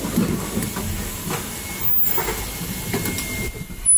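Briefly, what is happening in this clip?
Fully automatic N95 cup mask machine running.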